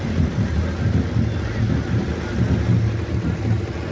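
Busy street noise: a steady low engine rumble mixed with the voices of a crowd.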